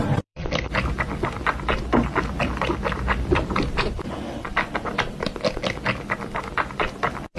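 A cat licking at the spout of a plastic water bottle: a steady run of quick clicking licks, about four a second, with a few short pauses.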